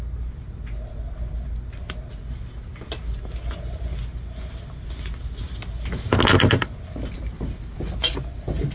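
Hand-tool handling while trimming the wire pairs of a shielded Cat 6 cable: scattered small clicks and snips from wire cutters. About two-thirds of the way in comes a louder clatter lasting about half a second, then one more sharp click near the end.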